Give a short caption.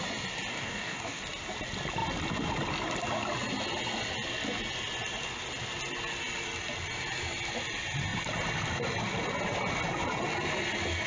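Underwater sound through a camera housing on a coral reef: a steady crackling hiss.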